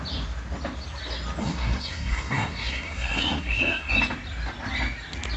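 Small birds chirping faintly, with a few short whistled notes in the middle, over a low background rumble.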